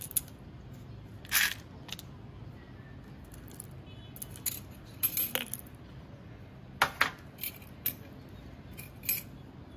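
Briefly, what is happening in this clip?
Scattered sharp clicks and light clinks of small hard objects being handled while making pour-over coffee, about a dozen at irregular intervals over a steady low hum.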